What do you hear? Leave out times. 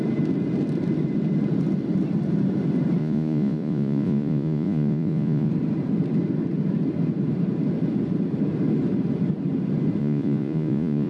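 Boeing 737-800 at takeoff thrust heard from a cabin seat over the wing: its CFM56-7B engines and the airflow make a steady, low-pitched rush through lift-off and the climb, with a faint thin whine above it.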